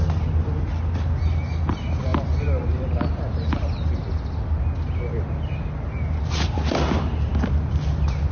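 Tennis racket striking the ball on a serve: one sharp crack about six and a half seconds in, with a few fainter knocks earlier, over a low steady rumble.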